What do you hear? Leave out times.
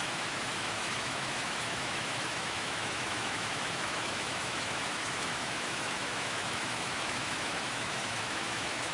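Steady rain falling, an even hiss with occasional sharper drop ticks.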